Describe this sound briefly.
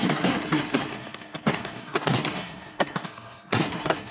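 Aerial fireworks going off in a rapid barrage.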